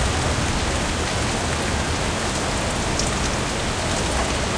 Urban Rain 03
Light rain recorded from an upstairs window facing an alley in an urban city environment.
urban, weather, field-recording, rain, storm